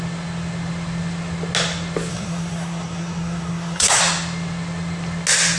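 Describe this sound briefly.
A person drinking from a plastic bottle.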